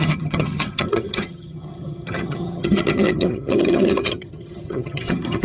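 A quick, irregular run of sharp clicks and knocks over a steady low hum.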